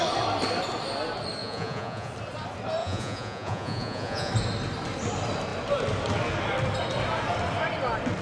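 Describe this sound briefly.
Basketball game in an echoing gym: the ball bouncing on the hardwood court as it is dribbled, with players and spectators calling out.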